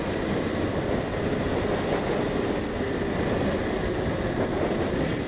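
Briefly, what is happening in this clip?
KTM dirt bike's single-cylinder engine running at speed, its pitch shifting a little with the throttle, under steady wind rush on the microphone.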